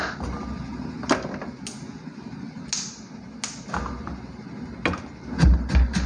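Kitchen clatter: a few separate clinks and knocks of metal bowls and utensils being set down, then, about a second before the end, a cleaver chopping a carrot on a plastic cutting board in quick, even strokes, about five a second.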